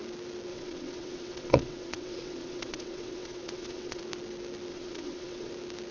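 Steady hiss with a constant low hum, and one sharp click a little under one and a half seconds in.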